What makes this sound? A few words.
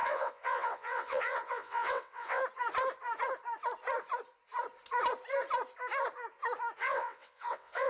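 dog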